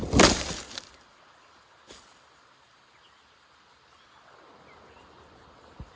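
A camera toppling over, hitting the ground with a loud clatter of under a second, followed by a smaller knock about one and a half seconds in. Steady rush of the creek underneath.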